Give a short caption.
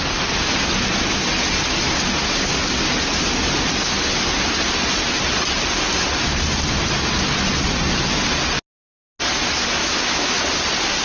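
Heavy rain falling steadily, a dense even hiss.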